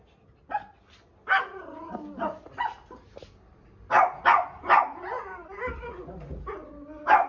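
Small dogs, shih tzus and a poodle, barking in short, sharp barks, several in quick runs. They are barking at a newly arrived dog.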